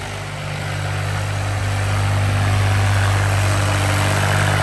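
Mahindra 265 tractor's three-cylinder diesel engine running steadily under load while it pulls a rotavator through wet soil in second gear low range. The sound grows louder between about one and three seconds in as the tractor comes closer.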